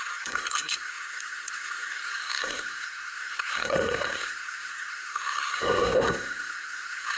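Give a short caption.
Hands handling a leather strip, a small plastic bottle and a wooden-handled tool on a wooden board: scattered knocks, clicks and light scrapes.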